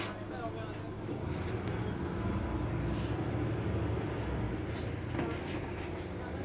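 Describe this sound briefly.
Mercedes-Benz Citaro C2 hybrid city bus engine running with a steady low rumble.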